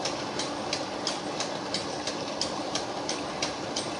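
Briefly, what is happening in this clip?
A single-cylinder engine idling steadily.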